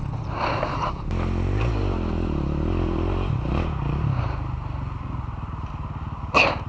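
Several enduro dirt bike engines idling together, steady and low. A scraping clatter comes about half a second in, and a sharp knock near the end.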